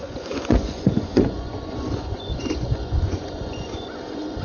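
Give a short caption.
Sounds of a small boat on the water.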